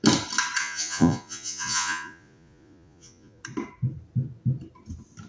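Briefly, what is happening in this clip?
Irregular clicks, clinks and short scraping rattles of Wiremold surface raceway parts being handled and pressed into place.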